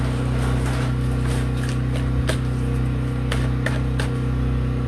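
Steady low hum of room noise, with a few faint clicks about halfway through.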